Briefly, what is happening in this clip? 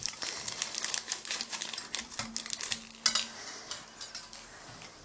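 Metal wire whisk beating a thin liquid egg-and-milk batter in a bowl, its wires clicking against the bowl in quick strokes.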